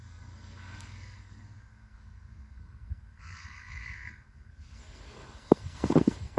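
A crow caws once, harsh and about a second long, about halfway through, over a low steady rumble. Near the end come a few sharp knocks, the loudest sounds here.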